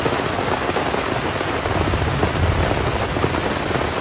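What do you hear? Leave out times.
Steady tropical rain falling on forest and a wet dirt track.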